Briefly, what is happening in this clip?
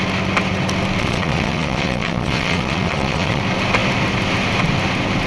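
Heavy rain hitting a box truck's cab and windshield at highway speed, heard from inside the cab: a constant wash of rain with many sharp drop hits, over a steady low drone of engine and road noise.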